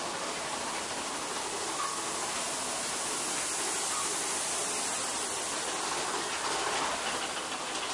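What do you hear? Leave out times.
Mine-train roller coaster cars running along the track: a steady rushing rumble and clatter, with a few sharp clanks.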